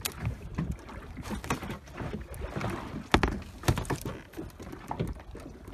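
Irregular knocks and bumps of handling on a small open fishing boat, over a low rumble of wind and water, with the sharpest knocks about three and a half seconds in.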